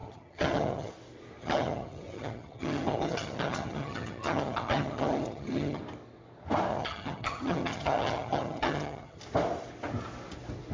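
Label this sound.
tile setting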